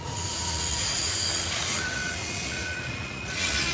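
Heavy industrial machinery rumbling with a hiss, and from about halfway a run of short, repeating warning beeps like a crane or vehicle motion alarm.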